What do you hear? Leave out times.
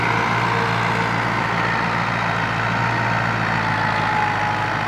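New Holland Fiat 640 tractor's four-cylinder diesel engine running steadily under load as it pulls a disc harrow through wet soil. The sound slowly fades as the tractor moves away.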